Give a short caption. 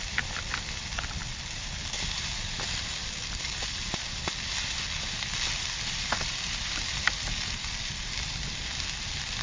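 Diced potato and bacon frying in a pan over a campfire.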